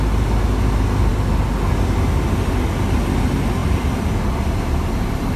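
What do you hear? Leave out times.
Cessna 172's engine and propeller running at low power, heard from inside the cockpit while landing.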